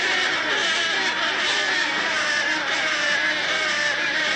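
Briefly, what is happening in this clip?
A large colony of wood storks calling: a dense, unbroken din of many overlapping, wavering calls.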